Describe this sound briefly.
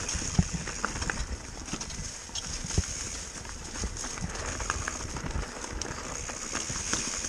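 Mountain bike descending a rocky dirt trail: tyres crunching over loose stones, with the chain, frame and suspension rattling and knocking at each rock hit.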